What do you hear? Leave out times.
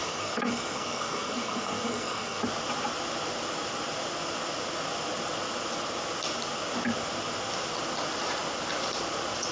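Steady hiss of room tone with a handful of short, light taps and clicks as cards and paper are handled on a tabletop.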